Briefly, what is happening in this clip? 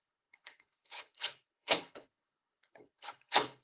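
Light clicks and taps as a ceiling fan blade and its screws are set in place.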